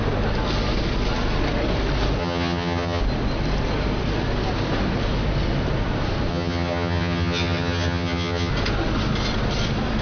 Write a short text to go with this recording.
inside the traditional stuttgart market hall - a walk thru the location, soundmap d - social ambiences and topographic field recordings